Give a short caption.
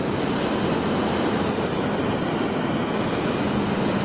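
75-tonne-thrust kerosene and liquid-oxygen rocket engine roaring steadily during a long static firing test, a continuous rush of noise with a faint steady hum under it.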